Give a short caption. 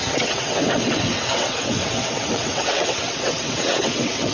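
Pressure washer spraying water onto the stripped metal floor pan and into the doors of a car interior, a steady hissing spray that varies a little as the wand moves. It is washing salt-water flood residue out of the car.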